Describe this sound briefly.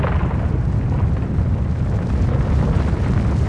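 Deep, steady rumble, a sound-design effect with most of its weight in the low bass and no separate hits or tones.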